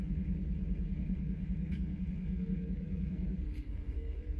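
Amtrak diesel locomotives idling with a steady low rumble. A droning hum stops about three-quarters of the way through, and two light clicks come about two seconds apart.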